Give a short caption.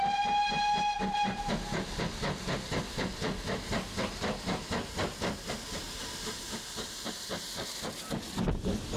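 Steam locomotive working a train uphill, its exhaust beating in a rapid, even rhythm with steam hiss.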